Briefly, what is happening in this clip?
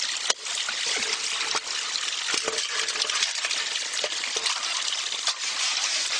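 Water gushing steadily, with scattered knocks and scrapes of a metal bowl being scrubbed by a capuchin monkey.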